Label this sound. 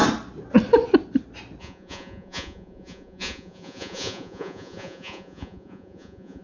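dog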